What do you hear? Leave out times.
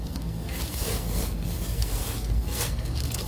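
Masking tape being peeled off the freshly painted hull along the waterline: irregular ripping and crackling of tape and masking paper coming away, over a low steady rumble.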